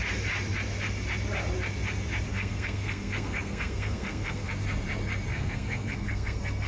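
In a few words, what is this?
model train sound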